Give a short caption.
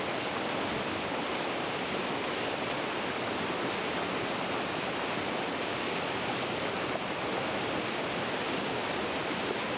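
Loud, steady rush of whitewater pouring through a river rapid, unbroken and even throughout.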